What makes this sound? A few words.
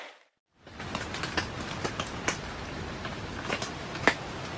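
rain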